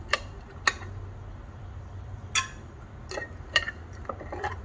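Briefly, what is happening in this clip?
A metal slotted spoon clinking and scraping against the inside of a glass jar of water as floating seeds are skimmed out.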